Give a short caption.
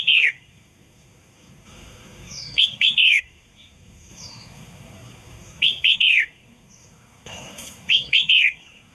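Female red-whiskered bulbul calling.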